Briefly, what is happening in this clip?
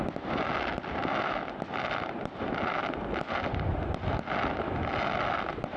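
Fireworks display going off without a break: many sharp bangs in quick, irregular succession over a continuous dense hiss of bursting shells.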